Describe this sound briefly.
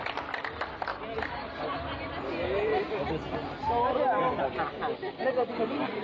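A small crowd clapping with a hubbub of voices.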